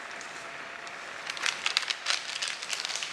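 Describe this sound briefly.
Plastic spice packet crinkling and rustling as it is handled.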